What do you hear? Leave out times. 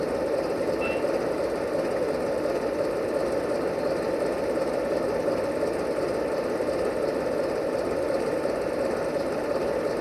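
Diesel locomotive engine idling steadily with an even knocking beat.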